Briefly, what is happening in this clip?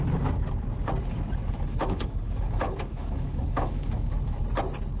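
A large vehicle's engine idling with a steady low hum.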